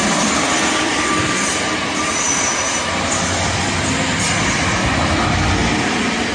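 GWR Hitachi Class 800 bi-mode train passing close by, a steady rumble of wheels on the rails with faint high wheel squeal.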